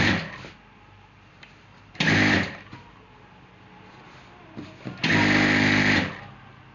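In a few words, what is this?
sewing machine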